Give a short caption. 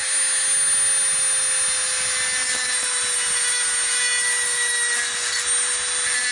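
Dremel rotary tool with a cutting bit grinding the leftover excess out of a shaving brush handle's knot socket: a steady high motor whine with a gritty grinding hiss.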